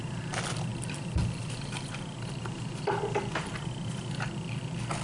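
Close-up mouth sounds of someone chewing crinkle-cut fries and fried chicken, with scattered soft clicks and small crackles and one dull bump about one and a half seconds in.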